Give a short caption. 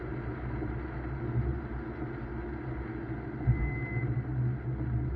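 BMW M2's turbocharged straight-six engine running under way on a wet track, a steady low drone with road noise.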